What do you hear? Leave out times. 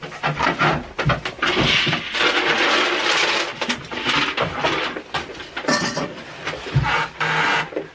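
Repeated knocks and scuffs of a goat's hooves on a wooden milking stand, mixed with rustling and clatter while the goat feeds from a plastic bucket.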